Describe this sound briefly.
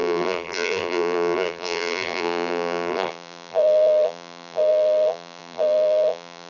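Western Electric 500 rotary telephone being dialed: the dial tone is broken by bursts of dial-pulse clicks as each digit spins back.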